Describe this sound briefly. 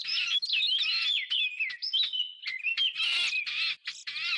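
Eurasian blackcap singing: a fast, varied warble of clear whistled phrases mixed with harsh scratchy notes.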